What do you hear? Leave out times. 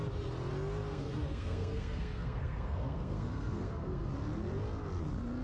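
A car engine revving up and down over and over as a car spins donuts on smoking tyres.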